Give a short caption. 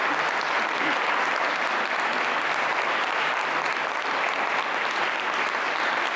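Audience applauding: a long, steady round of clapping from a crowd.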